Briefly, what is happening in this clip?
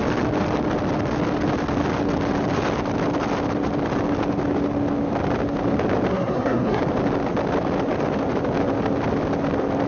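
The Raider 26 powerboat's 460 cubic-inch Ford big-block V8 running at a steady pitch, heard onboard over rushing water and wind buffeting the microphone.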